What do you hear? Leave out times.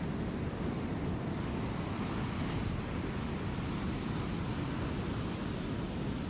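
Ocean surf breaking and washing up a sandy beach, mixed with steady wind rumbling on the microphone.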